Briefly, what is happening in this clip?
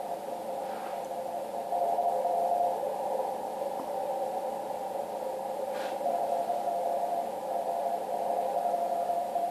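Morse code (CW) on the 80-metre amateur band, received by a Yaesu FTdx1200 HF transceiver and heard from its speaker: a single-pitched tone keyed on and off in dots and dashes over a hiss of band noise narrowed by the radio's CW filter.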